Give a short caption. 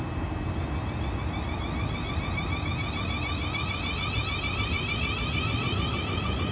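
Class 450 Siemens Desiro electric multiple unit pulling away from the platform. Its traction equipment whines in a series of rising tones as it gathers speed, over the rumble of the wheels on the rails.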